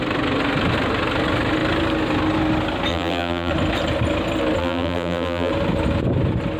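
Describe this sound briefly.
Belarus tractor's diesel engine running steadily under load while pulling a tine cultivator through the soil.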